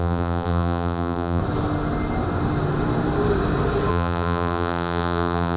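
Steady rumble of riding over a wet street, tyre and wind noise picked up at ground level by a camera on the foot platform of a Solowheel self-balancing electric unicycle, with a few faint, slowly drifting tones over it.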